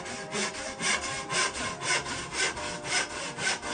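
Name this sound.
handsaw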